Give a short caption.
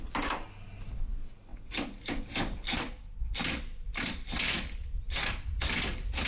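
Handheld power tool running in many short bursts with brief pauses, backing out bolts from the sway bar under the front of the vehicle, with clicks and knocks between bursts.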